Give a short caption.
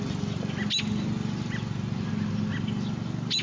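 A bird chirping outdoors.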